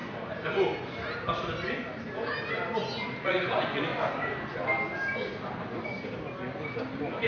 Hosingen, Luxemburg - Hosingen, nature park house, summer fair, beer tent
Auf dem Sommer-Familienfest des Naturpark Hauses in einem Bierzelt.
Der Klang von Stimmen. Im Hintergrund Klänge des Wasserorchesters.
At the summer family fair of the nature park house inside a beet tent. The sound of voices. In the background sounds of the water orchestra.